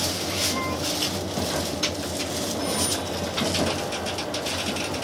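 Interior running noise of a JR West 287 series electric train car moving slowly through a station: a steady low hum under a run of light clicks and rattles.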